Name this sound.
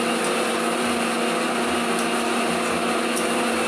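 electric motor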